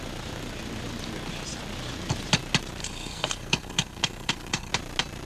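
A small hammer tapping a commemorative nail into a wooden flagstaff: about a dozen light, sharp taps starting about two seconds in, settling into an even rhythm of about four a second.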